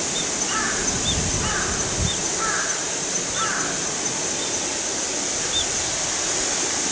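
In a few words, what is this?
cat, bird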